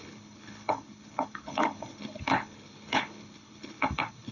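About eight short, sharp clicks and taps at uneven intervals, from hands working a computer, over a faint steady low hum.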